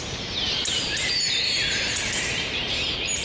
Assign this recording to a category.
Soundscapes > Nature